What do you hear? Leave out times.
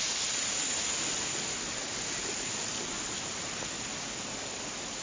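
Small waterfall pouring over a ledge onto rocks.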